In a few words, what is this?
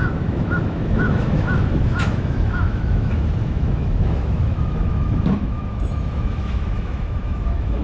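crow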